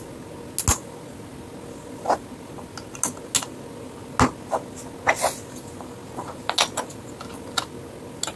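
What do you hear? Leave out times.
LEGO plates and bricks being pressed and snapped together by hand: scattered, irregular small plastic clicks and taps.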